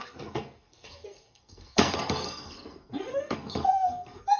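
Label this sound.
dog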